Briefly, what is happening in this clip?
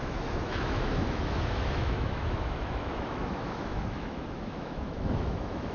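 Surf breaking on a sandy beach, a steady wash of noise with wind buffeting the microphone in a low rumble.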